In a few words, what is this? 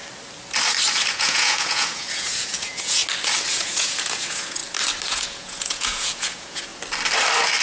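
leaves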